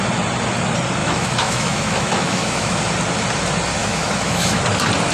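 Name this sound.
diesel engine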